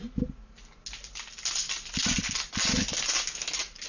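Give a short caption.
A trading-card mega box being opened and its packs and cards handled on a table: irregular rustling of packaging with scattered taps and clicks as cards and packs are picked up and set down.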